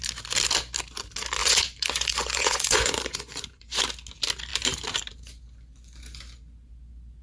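Foil wrapper of a 1992 baseball card pack being torn open by hand: a run of sharp crinkling and tearing for about five seconds, then only faint handling sounds.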